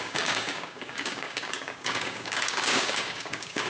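Plastic bag of shredded mozzarella crinkling in several bursts as it is handled and its resealable tear strip is pulled open.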